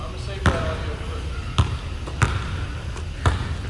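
Basketball bouncing on a hardwood gym floor, four separate faint bounces at uneven intervals.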